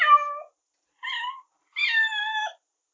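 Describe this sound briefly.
A cat meowing over and over, about eighteen separate high meows, most falling in pitch, one of them drawn out longer.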